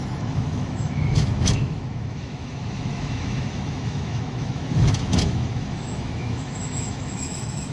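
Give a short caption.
Car running along a town street, heard from inside the cabin: a steady low rumble of engine and tyres.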